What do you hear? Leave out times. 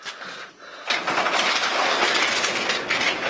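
Sectional garage door rolling up on its metal tracks: a few clicks.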